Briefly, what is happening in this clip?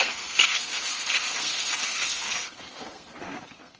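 Oxy-acetylene cutting torch hissing as its jet cuts through a rifle's steel receiver.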